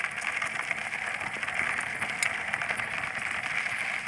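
Steady hissing, crackly noise of riding a bicycle, picked up by a handheld phone's microphone, with one sharp tick about halfway through.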